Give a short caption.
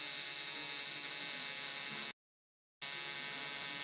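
Tattoo machine buzzing in three bursts that start and stop abruptly, the third the longest: a steady, high-pitched electric buzz.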